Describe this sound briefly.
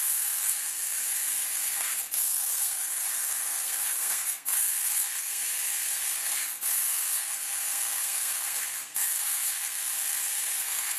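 6 kW fiber laser cutting head cutting 8 mm brass plate: a steady, high hiss of the assist-gas jet blowing through the cut.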